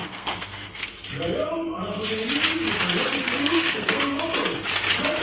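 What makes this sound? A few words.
paper rustling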